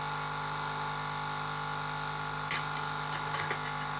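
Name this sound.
hum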